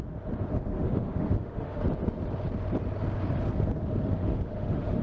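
Motorcycle riding noise: low wind rumble on the microphone over the steady hum of a Honda NC750X's parallel-twin engine cruising at an even speed.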